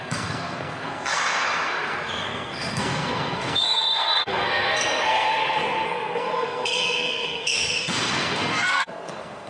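Live indoor volleyball play: the ball being struck, with several hits, amid players shouting and calling to each other, echoing in a sports hall. The sound changes abruptly a couple of times as the clip jumps between rallies.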